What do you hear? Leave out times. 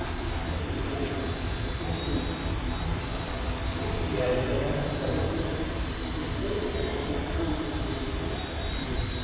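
Eachine E129 micro RC helicopter hovering: a steady high-pitched motor whine that wavers slightly in pitch with the throttle, over a low rotor hum.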